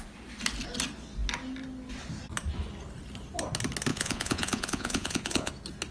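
Small mechanical toy bunny clicking as it moves on a wooden floor: a few separate clicks and knocks, then a rapid, even run of clicks, about a dozen a second, lasting about two seconds from a little past the middle.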